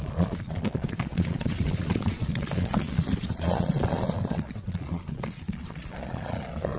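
Hooves of several horses and ponies thudding irregularly on soft dirt and straw as they trot and canter close by, with a louder rushing noise about seven seconds in.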